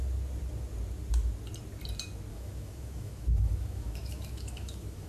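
Betadine antiseptic dripping from a small bottle into glasses of water: a few small clicks and drips, with a sharp click a little under one and a half seconds in and a dull thump just before three and a half seconds in.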